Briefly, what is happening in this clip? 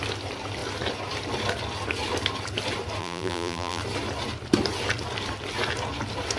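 A ladle stirring wet biryani rice in a large steel pot: small scrapes and knocks against the pot with the soft squelch of the rice and liquid moving, over a steady low hum.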